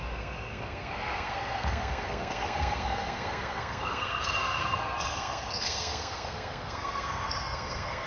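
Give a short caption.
The echoing hubbub of a large gym: balls thumping on the hardwood floor, repeated sharp knocks, short high squeaks, and voices in the background.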